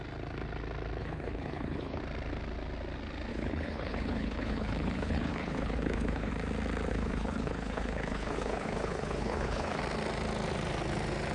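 Agusta A109 military helicopter flying low overhead, its rotor and turbine noise growing louder about three and a half seconds in and then holding steady.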